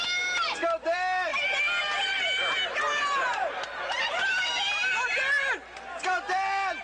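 A spectator close by yelling and cheering on a runner in a race: several long, high-pitched shouts, loud against the quieter stadium background.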